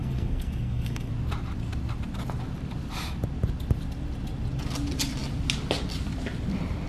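Grooming scissors snipping at a Yorkie puppy's face hair: scattered short, sharp snips and clicks, the loudest few about two and a half to five and a half seconds in, over a steady low hum.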